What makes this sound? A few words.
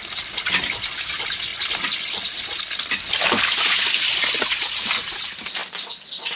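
running water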